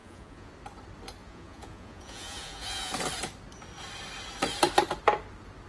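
A screwdriver driving screws into a flat-pack shoe cabinet's bars by hand: a scraping rasp about two seconds in, then a quick run of sharp clicks about four and a half seconds in and a few lighter clicks near the end.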